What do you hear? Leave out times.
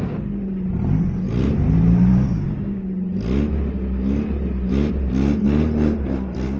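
Off-road trophy vehicle's engine, stuck nose-down in swamp water, revving up and down again and again as it tries to drive out, with short knocks and clatter in between.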